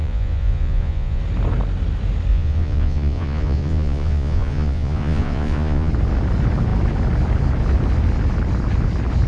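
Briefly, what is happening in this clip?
Car driving along a cracked asphalt lane: a steady low rumble of engine and tyres on the rough surface.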